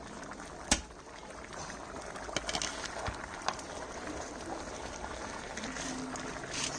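Chicken biryani's rice and spiced water simmering in a large aluminium pot over a wood fire: a steady bubbling hiss. A single sharp knock about half a second in is the loudest sound, with a few fainter clicks a little later.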